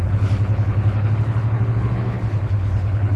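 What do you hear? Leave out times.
Semi truck's diesel engine and road noise heard from inside the cab while driving: a steady low drone.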